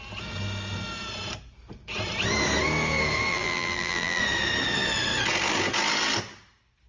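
18-volt cordless impact driver driving a winged self-drilling screw through plywood into steel. A short run of the motor whine, a brief stop, then about three seconds of steady whine as the drill point cuts, ending in a loud rattling burst of about a second as the impact mechanism hammers the screw head down, then it stops sharply.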